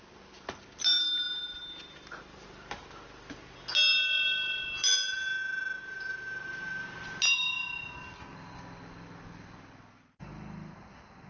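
Hanging brass temple bells struck four times, each stroke followed by a long ringing tone that slowly fades, two of the strokes about a second apart.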